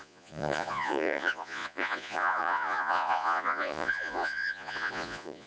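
Gray wolves squabbling over a kill: rough snarling for the first couple of seconds, then high, wavering whines and yelps, ending in a briefly held high whine. These are the dominance and submission sounds of a pack at feeding, the low-ranking wolf whining as it is kept off the carcass.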